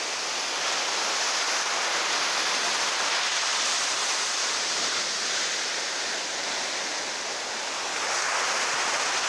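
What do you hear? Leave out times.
Ocean surf breaking and washing up a sandy beach.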